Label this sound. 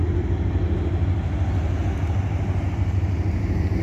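train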